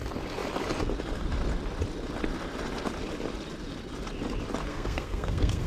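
Bicycle riding noise: a low wind rumble on the microphone with tyre noise on the path and small irregular rattles and clicks.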